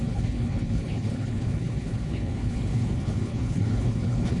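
Car driving along an unsealed dirt road, heard from inside the cabin: a steady low rumble of engine and tyre noise.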